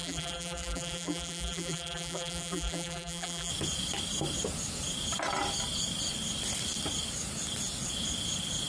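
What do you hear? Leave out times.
Night insects such as crickets singing.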